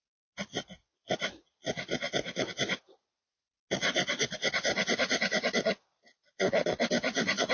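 Small wood-saw blade of a Victorinox Swiss Army Knife Camper cutting a stick braced on a log, in quick short strokes. A few single strokes come first, then three runs of rapid sawing with short pauses between them.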